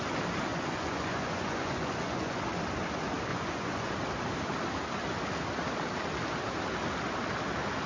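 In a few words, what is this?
stream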